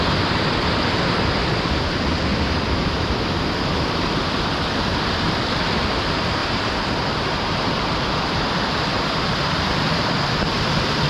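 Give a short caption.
Steady rush of a river in flood running through a cave, the water high and flowing fast after a storm.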